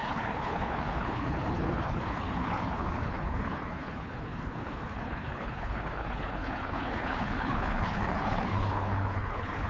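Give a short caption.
Road traffic on a busy street: cars passing one after another, their tyre and engine noise swelling and fading as each goes by.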